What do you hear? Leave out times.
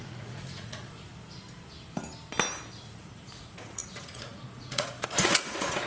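Honda GX160-type petrol engine being pull-started again and again by its recoil starter: rasping pulls mixed with many irregular clicks and rattles, and the engine never fires. It won't start, which the owner puts down to a dead spark plug and a starter that feels loose.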